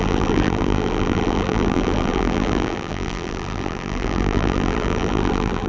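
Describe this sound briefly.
JCB backhoe loader's diesel engine working under load as the front loader bucket pushes brush and roots, its engine note rising and falling several times.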